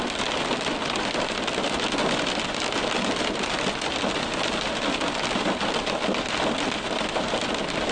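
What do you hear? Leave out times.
Steady rain on window glass: an even hiss with many small, quick ticks of drops striking the pane.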